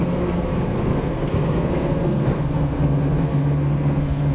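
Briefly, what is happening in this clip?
Scania K93CRB bus on the move, heard from inside: its rear-mounted nine-litre six-cylinder diesel engine running, its pitch rising and falling as the bus speeds up and changes gear, over steady road noise.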